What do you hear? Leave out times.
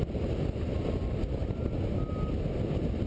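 Steady rushing wind on the microphone of a camera mounted on a hang glider in flight, with faint short beeps here and there from a flight variometer.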